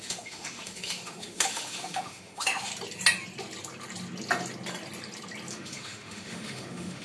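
Kitchen tap running steadily into a stainless-steel sink, with several sharp clinks of steel pots and utensils being handled while dishes are washed.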